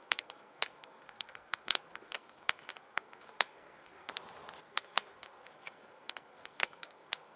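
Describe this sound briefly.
Wood campfire crackling.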